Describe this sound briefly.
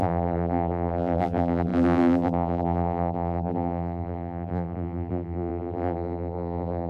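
Dirt bike engine running hard under the rider, revving up and dropping back again and again as it accelerates and shifts along the dirt track.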